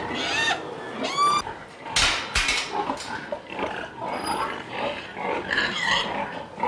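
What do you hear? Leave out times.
Pigs grunting.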